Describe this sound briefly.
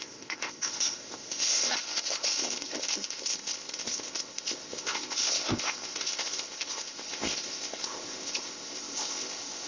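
Zucchini kofta deep-frying in hot oil in a wok.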